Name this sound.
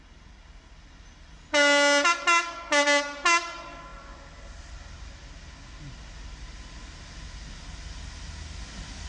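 diesel locomotive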